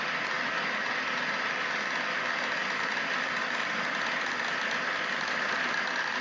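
HO scale model Norfolk Southern GP38-2 diesel locomotive running slowly along the track: a steady mechanical hum, with light clicking that builds near the end.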